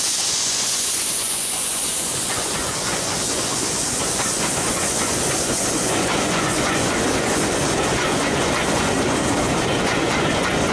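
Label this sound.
steam train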